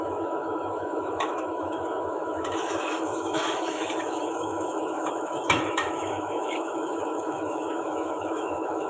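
Tap water running steadily into a kitchen sink while a large round metal tray is washed by hand, with a sharp clank of the tray against the sink about five and a half seconds in and a few lighter knocks.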